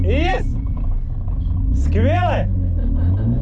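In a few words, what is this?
car engine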